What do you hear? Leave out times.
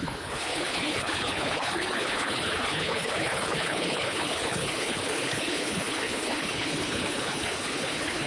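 A small stream running over rocks, a steady rush of water.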